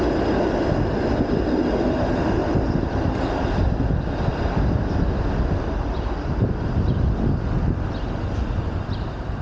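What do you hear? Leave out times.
TTC Flexity Outlook streetcar running on the rails right alongside.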